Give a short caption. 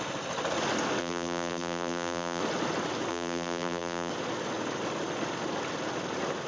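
DR Powerwagon utility cart's small gas engine running steadily on a test run after its fuel tank was replaced with a larger external tank, with fuel fed through a new line, filter and shut-off valve.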